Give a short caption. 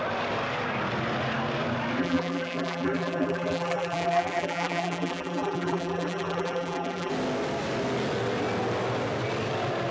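A pack of IMCA Modified dirt-track race cars running at race speed, their V8 engines making a steady, loud mix of engine notes that waver in pitch as the cars work through the turns.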